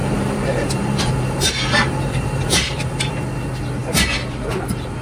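Four sharp metallic clinks about a second apart as steel wheel studs and nuts are handled against a heavy brake drum hub, over a steady low machine hum.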